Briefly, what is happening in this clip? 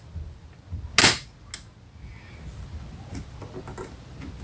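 Piano-key transport buttons of a Philips reel-to-reel tape recorder being pressed and released, giving a run of about twenty sharp mechanical clacks. The last two clacks come further apart.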